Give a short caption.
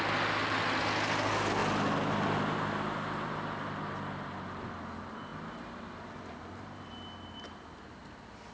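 A motor vehicle passing by.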